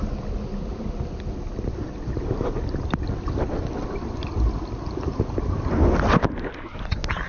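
Muffled low rushing and gurgling of a mountain stream heard through a camera held underwater, with a few sharp knocks. Near the end the camera comes out of the water and the stream's open-air rush, a brighter even hiss, takes over.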